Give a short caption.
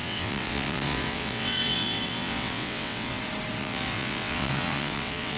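Steady machine-shop rumble.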